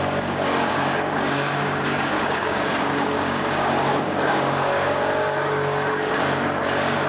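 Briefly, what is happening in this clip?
Skorpion 500EB stationary drum wood chipper running under load, a steady machine drone with a dense rushing noise as wood chips pour from the discharge.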